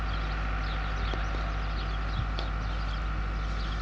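Steady outdoor ambience: a constant low rumble and hum, with many small bird chirps scattered through it.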